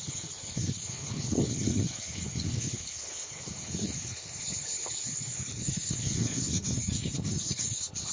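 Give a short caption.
Aerosol spray-paint can hissing as paint goes onto a wall.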